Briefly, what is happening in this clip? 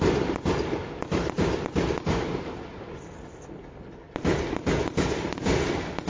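Aerial fireworks bursting overhead in volleys of sharp cracks and bangs.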